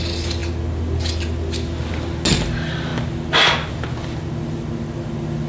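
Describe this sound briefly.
Scissors snipping through the fabric cover of a foam pillow with a few soft cuts.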